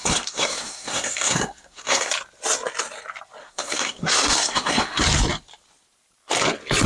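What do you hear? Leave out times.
Deflated nylon air mattress rustling and crinkling as it is unrolled and spread out, in irregular bursts with short pauses.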